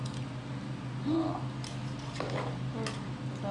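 A metal utensil stirring chunks of potato and plantain in a large metal cooking pot, with a few sharp clicks and scrapes against the pot's side over a steady low hum.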